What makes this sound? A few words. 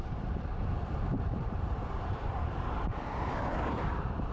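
wind noise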